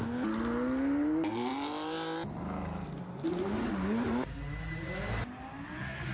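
Supercar engines accelerating hard in a string of short cut-together clips: engine notes climb in pitch as the cars pull away, and about halfway through one engine is revved up and down. Each clip ends abruptly at a cut.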